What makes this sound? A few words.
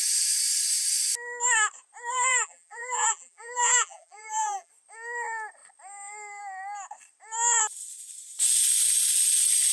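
baby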